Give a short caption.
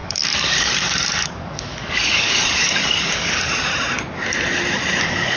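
Shimano Stradic FL 1000 spinning reel being cranked to retrieve line.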